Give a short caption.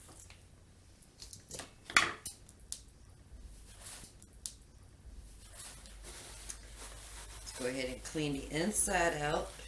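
Kitchen shears snipping through a raw chicken's backbone: a run of sharp clicks and crunches.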